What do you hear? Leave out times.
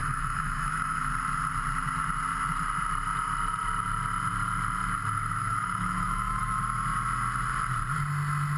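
Vehicle engine running at a steady cruising speed, with constant wind noise over the camera.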